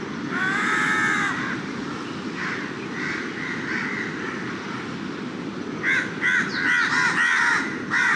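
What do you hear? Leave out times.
Crows cawing: repeated short, harsh calls in clusters, sometimes several birds overlapping, over a steady low wash of surf.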